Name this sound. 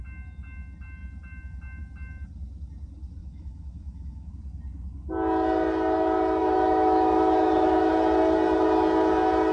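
train horn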